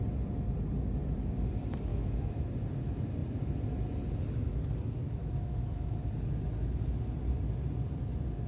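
Airliner cabin noise on final approach: the jet engines and rushing air make a steady low rumble, with a faint thin tone that comes and goes.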